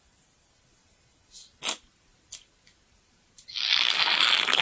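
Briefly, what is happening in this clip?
A rubber ear-blower bulb puffs air into the ear.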